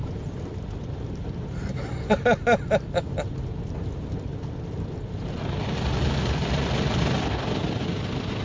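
Automatic car wash heard from inside the car: a steady low rumble of the wash machinery, with a broad hissing wash noise that swells louder about five and a half seconds in as the wash works over the car. A quick run of short high-pitched squeaks comes about two and a half seconds in.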